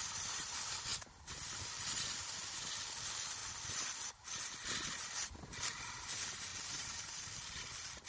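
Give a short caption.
Wood lathe running with a turning tool cutting the spinning wood.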